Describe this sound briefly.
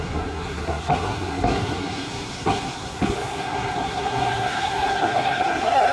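Hanshin 5500-series electric train approaching and going by, its wheels clicking over rail joints.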